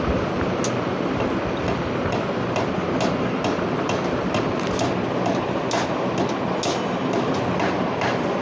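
Regular light ticking, about two ticks a second, clearer from about one and a half seconds in, over a steady hiss.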